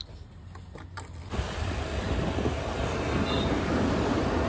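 A few faint clicks, then about a second in, wind buffets the microphone with road and traffic noise while riding a motor scooter along a road.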